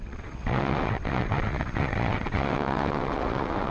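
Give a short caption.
Airflow from paraglider flight buffeting an action camera's microphone.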